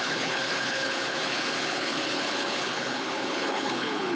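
Electric mixer grinder running at full speed, grinding chopped onions, tomato, ginger and garlic with a little water into a paste. It is switched off about four seconds in, and its pitch falls as the motor spins down.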